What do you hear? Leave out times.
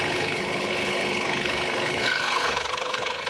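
Wen scroll saw running steadily, its reciprocating blade cutting a wooden board.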